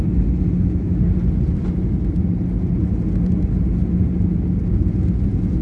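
Airliner cabin noise during the landing roll: a loud, steady low rumble of the engines and the wheels on the runway, with a steady hum running under it.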